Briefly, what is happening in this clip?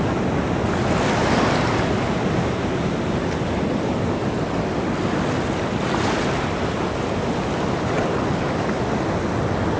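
Small sea waves washing onto a sandy shore.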